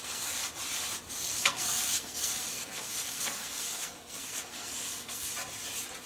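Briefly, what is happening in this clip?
Paper towel rubbing oil around the bottom of a cast iron baking pan, a steady scrubbing in irregular strokes to grease the pan.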